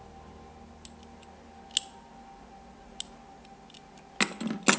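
Metal puzzle padlock and its key clicking as they are worked by hand: a few light clicks, then a quick burst of louder rattling clicks near the end.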